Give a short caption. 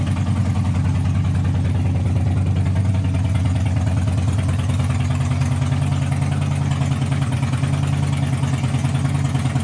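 Harley-Davidson Super Glide's air-cooled V-twin idling steadily, with an even, fast pulsing beat.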